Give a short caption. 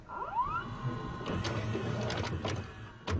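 Mechanical clicks and clunks from a small motorised mechanism.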